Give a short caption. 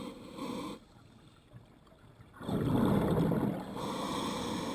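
Scuba diver breathing through a regulator underwater, five breaths. Each breath comes in two parts: the rush of exhaled bubbles and the hiss of the regulator's inhale. There is a longer pause between the third and fourth breaths.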